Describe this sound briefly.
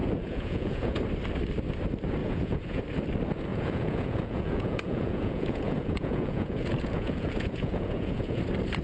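Wind rushing over the microphone on a downhill mountain bike at speed, with the tyres rumbling over dirt and rocks and scattered knocks and rattles from the bike.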